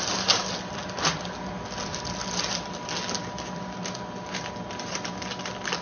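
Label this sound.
plastic bag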